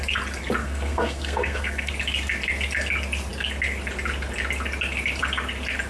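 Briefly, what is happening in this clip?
Aquarium air bubbles streaming up from an airstone and breaking at the water surface, a dense patter of small pops and splashes.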